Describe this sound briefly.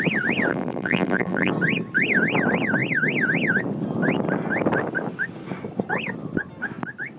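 Siren sounding in a fast rising-and-falling yelp, broken off into single short upward whoops at uneven spacing, over dense rumbling car noise.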